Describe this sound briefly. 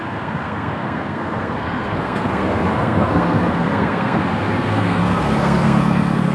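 Road traffic close by: motor vehicle engines running and passing over a steady roadway hiss.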